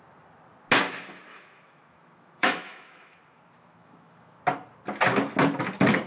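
Two loud sharp knocks a couple of seconds apart, then a rapid run of clattering knocks near the end as a panel of the wrecked projection TV is handled and tipped over.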